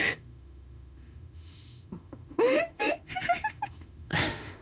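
People laughing: a short breathy burst at the start, a voiced laugh a little past halfway, and another breathy burst near the end.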